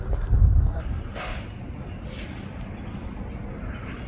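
Insects chirping: a faint, high, evenly pulsing trill, over a low rumble that fades out about a second in.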